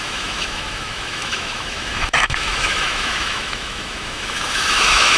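Small waves washing onto a sandy beach, a steady rush of water. There is a sharp double knock about two seconds in, and the wash swells near the end.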